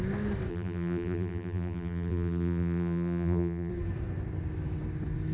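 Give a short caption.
Polaris RMK snowmobile engine running under way, its pitch rising and falling as the throttle is opened and eased off.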